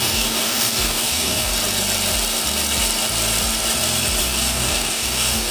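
Electric mixer grinder running steadily at speed, its blade grinding ginger, garlic and chilli into a wet paste in the steel jar.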